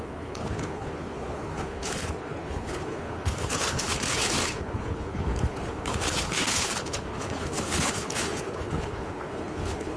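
Tissue paper rustling and crinkling in several short bursts as it is folded back and a shoe is lifted out, over a steady low background noise.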